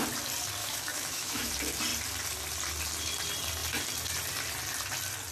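Breadcrumb-coated fish fingers deep-frying in hot oil in a steel kadai: a steady sizzle. A few clinks of a metal utensil against the pan, the loudest near the end.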